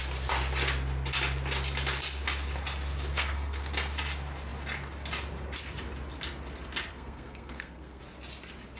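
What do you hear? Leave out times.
Paper rustling and crackling as a sheet of collage paper is handled, with many small sharp clicks and taps.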